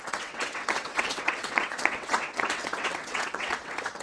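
Audience applauding: many hands clapping at once in a dense, uneven patter.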